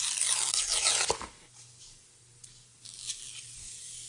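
Paper seal tab being torn off an iPhone box: a rough tearing sound for about a second and a half with a small click at the end, then near silence with faint handling of the box.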